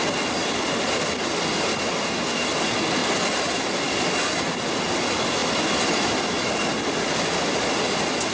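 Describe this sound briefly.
Train running across a bridge, heard from on board: steady rolling noise of wheels on rails, with a faint high steady tone over it.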